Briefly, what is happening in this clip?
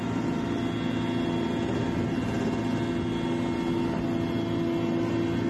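Helicopter engine and rotor running steadily, heard from aboard the aircraft, a constant drone with a whine of steady tones over it.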